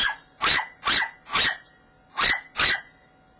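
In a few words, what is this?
dog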